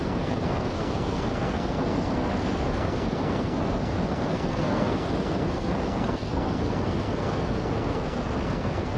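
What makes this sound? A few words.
police siren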